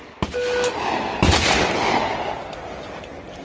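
A single shotgun shot at a clay target about one and a half seconds in, its echo dying away over about a second. Just before it come a lighter crack and a short beep.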